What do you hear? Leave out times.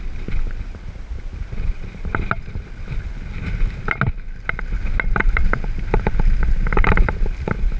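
Mountain bike riding down a rocky gravel track: a steady rumble of tyres on stones, with the bike rattling.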